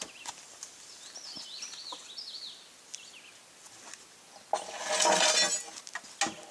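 Lumber being handled on a dirt slope: a sharp knock about four and a half seconds in, then about a second of wood scraping against wood, with a few more light knocks near the end. Earlier, a bird chirps a few short falling notes.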